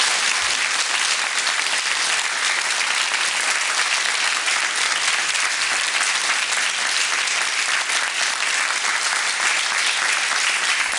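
Studio audience applauding steadily, a dense, even clapping from a large crowd.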